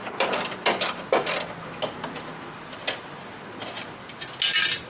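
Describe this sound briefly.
A paper towel rubbing and wiping over the car's metal front frame, with scattered scrapes and clicks and short hisses from an aerosol can.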